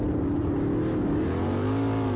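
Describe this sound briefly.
In-car sound of a wingless 410 sprint car's methanol V8 running at racing speed on a dirt oval.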